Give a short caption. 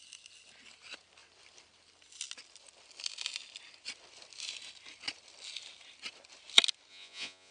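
Dry wood shavings rustling and crinkling as a woodworker handles a thin ash strip at a wooden shaving horse.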